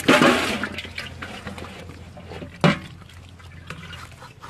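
Water splashing and dripping as caught fish are lifted by hand out of a woven bamboo fish trap into bowls of water. There is a burst of splashing at the start and a short, sharp splash about three seconds in, with smaller sloshes in between.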